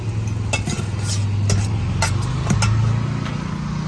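A metal ladle clinks against a steel pot about six times as vegetable curry is scooped and served. Under it runs the steady low hum of an idling vehicle engine.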